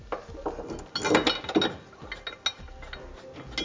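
Light metallic clinks and clicks as a steel bolt, washers and a steel bracket are handled and threaded by hand into a pickup truck's body mount.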